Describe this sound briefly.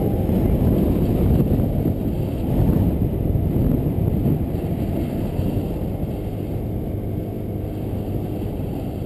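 Motor scooter riding along with its engine running, drowned in heavy wind rumble on the camera microphone.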